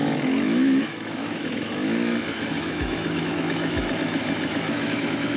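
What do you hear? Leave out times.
Dirt bike engine revving up and down as the throttle is worked, its pitch rising and falling repeatedly.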